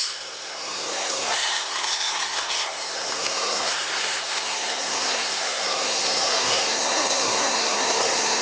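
Shop vacuum running steadily, its hose held over a cylinder head's valve port to suck out the metal filings and chips left from cutting the valve seat.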